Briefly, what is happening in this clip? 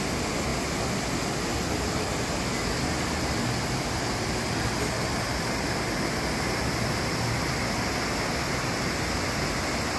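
Steady rushing of a rocky mountain stream and waterfall.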